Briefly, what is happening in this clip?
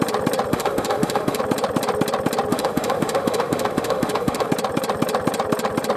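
Kubota Universe KND6C stationary engine running steadily with a fast, even beat.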